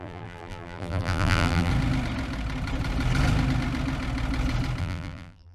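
An engine running, growing louder about half a second in and fading out shortly before the end.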